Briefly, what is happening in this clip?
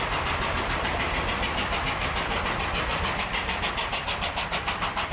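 Two NSW C38 class two-cylinder 4-6-2 steam locomotives, 3801 and 3830, double-heading and working hard uphill. Their exhausts make a rapid, even beat that carries on as they approach and pass.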